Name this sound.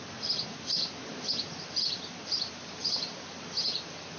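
bird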